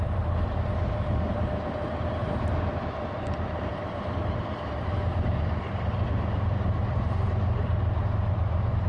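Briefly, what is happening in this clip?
Kansas City Southern EMD SD70ACe diesel locomotives pulling a freight train away under power, their engines running with a steady deep drone as covered hopper cars roll past behind them.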